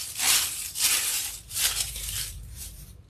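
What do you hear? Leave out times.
Clear plastic wrapping crinkling as it is pulled off a bundle of curly ribbon picks.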